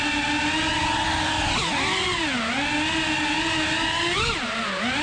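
FPV quadcopter's motors and propellers whining at a steady pitch, twice briefly throttled up and then cut back, so the pitch jumps, dips low and settles again.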